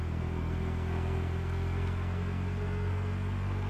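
Cruiser motorcycle engine running steadily, its pitch holding even throughout.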